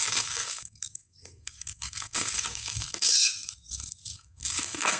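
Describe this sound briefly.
Plastic shipping wrap and bubble wrap crinkling and crackling as a parcel is handled and torn open by hand, in uneven bouts with a few short pauses.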